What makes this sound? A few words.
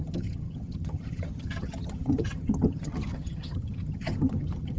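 fish trap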